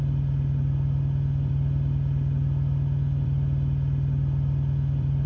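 A loud, steady low hum, like a motor or engine running, with a faint tick about every second and three-quarters.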